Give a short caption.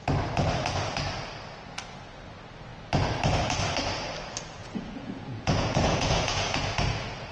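Firmer chisel cutting into a wooden block held in a bench vise.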